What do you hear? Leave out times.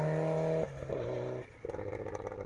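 Rally car engines revving hard as cars accelerate past along the stage. The sound is several short clips cut together, so the engine note and loudness jump abruptly a few times.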